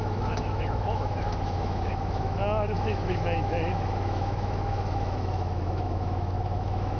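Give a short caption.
Engine of a small utility vehicle (a 'gator'-type side-by-side) running steadily while driving along a rough trail, with occasional brief knocks and rattles from the ride.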